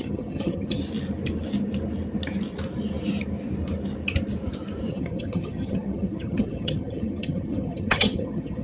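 Eating sounds from a meal in steel bowls: fingers squishing and mixing rice and curry, soft chewing, and a few sharp clicks of a spoon against steel, the loudest late on, over a steady low hum.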